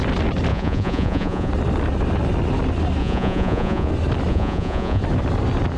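A speedboat running fast: steady engine noise and rushing water under heavy wind buffeting on the microphone.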